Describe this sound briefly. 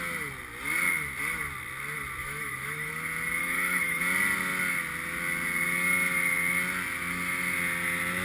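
2018 Ski-Doo Summit X snowmobile's two-stroke engine running under way, its pitch rising and falling with the throttle.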